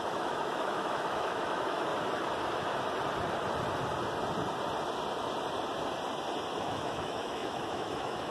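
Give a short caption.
Water rushing steadily over a concrete low-water dam and down its spillway, running high.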